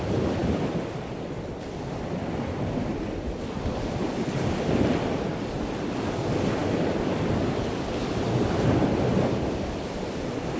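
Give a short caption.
Sea water rushing and splashing around a sailboat under way.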